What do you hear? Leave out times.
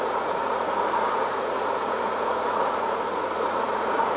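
Steady drone of a single-engine light propeller plane's engine and propeller, heard inside the cabin in flight.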